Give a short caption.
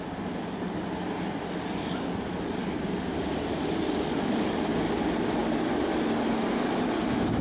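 Heritage diesel locomotives hauling a passenger train, their engines a steady low hum growing louder as the train approaches, with some wind on the microphone.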